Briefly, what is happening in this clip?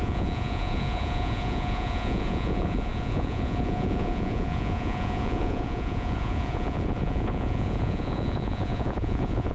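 Steady wind rush on the microphone and tyre hum from a bicycle rolling at speed on the road.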